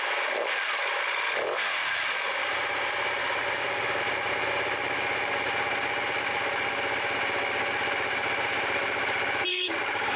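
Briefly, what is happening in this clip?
Ducati 1199 Panigale's Superquadro V-twin idling steadily through its stock Japanese-market exhaust, the engine not yet warm.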